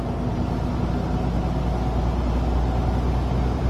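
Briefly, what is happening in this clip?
Semi-truck running at highway cruising speed, heard from inside the cab: a steady low engine drone over tyre and road noise, slowly swelling and easing, with a faint high whine that comes and goes.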